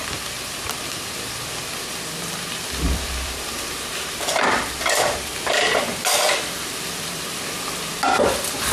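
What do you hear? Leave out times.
Onion and eggplant sizzling steadily in vegetable oil in an electric multicooker's bowl.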